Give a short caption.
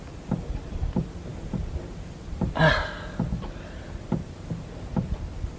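A handline being hauled in hand over hand from a small wooden outrigger canoe, with a hooked fish on the line: light, irregular knocks and rubbing against the hull over low water sounds.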